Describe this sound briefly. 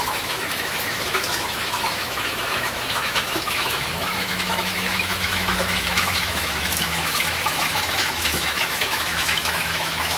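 Water trickling and splashing steadily, as from a terracotta pot garden fountain, with scattered faint clicks.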